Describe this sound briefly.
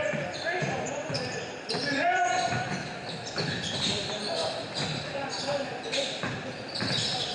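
Basketball bouncing on a hardwood gym floor during play.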